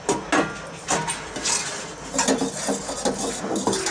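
Metal spoon stirring milk in a metal saucepan, clinking against the pan several times with short metallic rings.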